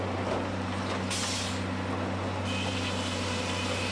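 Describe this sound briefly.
Hurdle two-headblock circle sawmill running under load as it saws crossties: a steady low mechanical drone.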